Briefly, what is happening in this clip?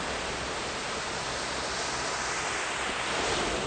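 Small sea waves breaking and washing up a sandy beach.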